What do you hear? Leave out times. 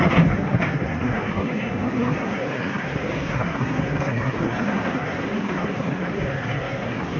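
Hydraulic excavator's diesel engine running steadily under digging load, heard from inside the cab, with a few louder bursts of the bucket scraping and clattering through broken rock.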